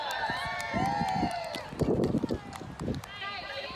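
Indistinct voices of several people talking at a distance, overlapping, with no clear words. About two seconds in there is a short cluster of low rumbling thumps, the loudest sound here.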